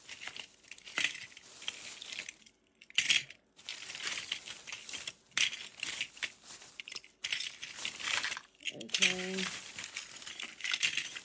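Metal pinback buttons clinking and clattering as handfuls are picked from a plastic bag and dropped onto a pile of other buttons, in irregular bursts with short pauses, the bag crinkling as the hand works in it.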